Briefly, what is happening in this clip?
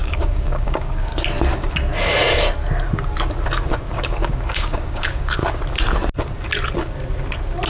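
Close-miked chewing of egg curry and rice eaten by hand: a steady stream of small mouth clicks.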